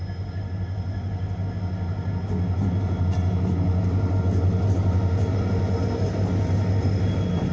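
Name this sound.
diesel locomotive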